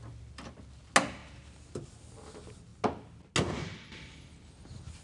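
Car hood being closed on a 2001 Honda Prelude: a few sharp metal clicks and knocks as the prop rod is stowed and the hood comes down and latches, the loudest about half a second in.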